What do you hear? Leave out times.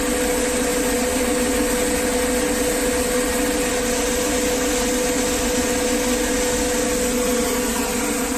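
5XZC mung bean cleaning machine running.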